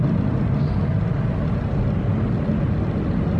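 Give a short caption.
Steady low rumble of background noise, easing slightly quieter over the stretch, with a faint steady hum above it.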